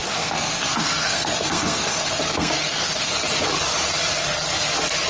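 Chicken pieces with onion, tomato and green chillies sizzling in a pan while a wooden spatula stirs them, with a few short scrapes and knocks of the spatula against the pan.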